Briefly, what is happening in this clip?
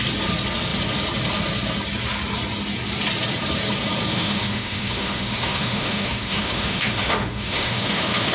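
Kitchen tap running steadily into a stainless steel sink while raw chicken livers are rinsed under the stream by hand.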